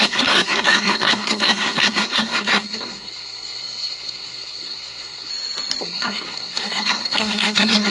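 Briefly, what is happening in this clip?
Hand saw cutting through a bamboo pole in quick back-and-forth strokes. The sawing comes in three bouts.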